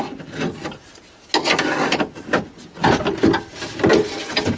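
The plastic instrument-cluster bezel of a 2005 Chevrolet Suburban dashboard is being pried loose by hand: a run of plastic clicks, creaks and scrapes as the trim clips are worked. A short quiet pause comes about a second in, then the clicking gets busier.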